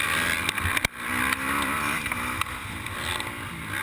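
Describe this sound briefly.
Motocross bike engine heard from a camera mounted on the bike, its revs rising and falling over and over as the rider accelerates and shifts, with rushing noise and occasional knocks from the bumpy track.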